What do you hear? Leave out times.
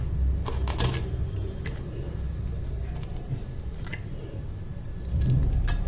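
Crisp vermicelli-coated fried bread rolls being set down one by one on a glass plate and lifted from a steel plate: a handful of light taps and scrapes.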